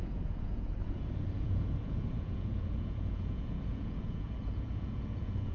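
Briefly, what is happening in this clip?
An engine running steadily with a low, even rumble.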